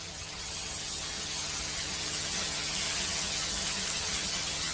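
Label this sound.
static hiss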